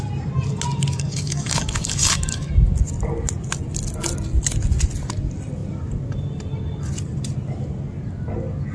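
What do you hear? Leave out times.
Paper lollipop wrappers crinkling and tearing as they are peeled off small stick lollipops, in bursts of sharp crackles with pauses between.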